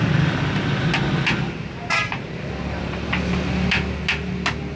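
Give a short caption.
Hammer driving nails into a pallet-wood table frame.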